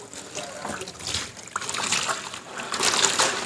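Water poured from a plastic jug into a plastic basin holding dye powders and soda ash, trickling and splashing. The pour gets louder in the second half. The water is being mixed into a batik dye solution.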